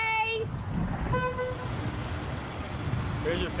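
Car horn honking twice: a half-second toot at the start and a shorter one about one and a half seconds in, over the low running noise of passing cars.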